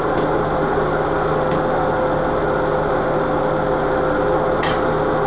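Steady mechanical hum with a faint whir. Two short clicks come near the end, from the wall switch being handled and pressed into its box.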